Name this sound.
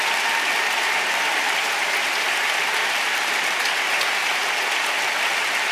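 audience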